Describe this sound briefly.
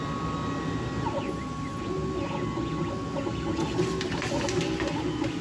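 VariQuest cutout machine running as its carriage travels across a sheet of yellow cardstock.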